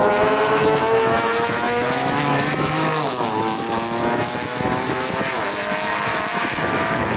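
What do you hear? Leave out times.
A car's engine running hard on a race course, climbing in pitch through each gear and dropping at each shift, over and over.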